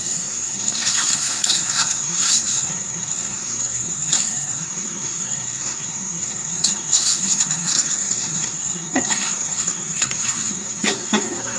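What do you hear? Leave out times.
Steady high-pitched drone of chirring insects.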